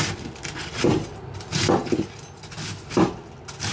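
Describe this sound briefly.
Cleaver cutting cabbage on a wooden cutting board: faint, irregular chops, about five sharper ones with softer crunching cuts between.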